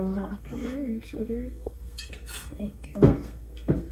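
A wooden skewer and hand knocking against ceramic plates while the skewer is pressed into granulated sugar, with a few sharp clacks in the second half.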